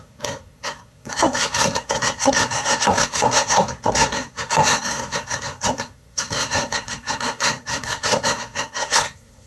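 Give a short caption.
Small hand sanding stick rubbed rapidly back and forth on thin wooden dollhouse trim, smoothing a repair.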